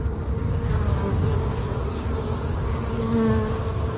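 Honeybees at a hive entrance buzzing, a faint steady hum that swells briefly about three seconds in.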